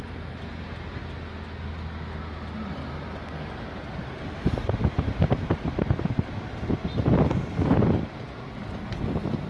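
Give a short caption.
Steady road and engine noise heard from inside a moving car.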